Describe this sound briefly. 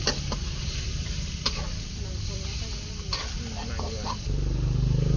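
Food sizzling in a wok as it is stir-fried, with a metal spatula scraping and clinking against the wok in many sharp, irregular strikes.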